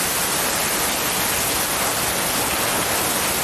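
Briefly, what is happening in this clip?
Steady heavy rain and wind in pine trees during a storm, an even hiss that stays level throughout with no thunderclaps.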